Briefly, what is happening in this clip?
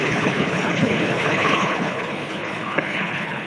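Sikorsky S-76 helicopter passing low overhead.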